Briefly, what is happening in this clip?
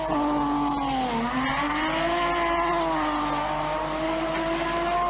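Rally car engine pulled to high revs.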